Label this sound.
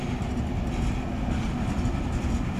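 freight train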